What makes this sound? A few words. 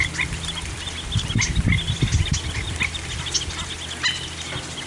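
bird calls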